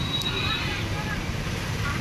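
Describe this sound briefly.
Steady low rumble of road traffic with indistinct voices in the background.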